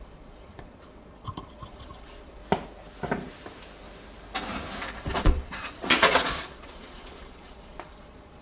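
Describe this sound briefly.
Hands handling small parts and tools at a workbench: scattered light clicks and taps.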